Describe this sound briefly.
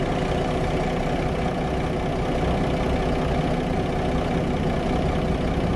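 Mercedes-Benz C300 V6 engine idling steadily, a little rough but not real rough, rougher than it should be for this engine.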